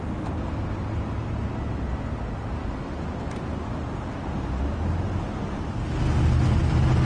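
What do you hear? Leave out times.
The Aston Martin Virage Volante's 5.9-litre V12 idling steadily while the power soft top folds down into the rear deck.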